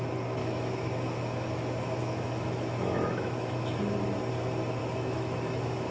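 Steady low hum and hiss of room background noise, with a few faint soft clicks near the middle.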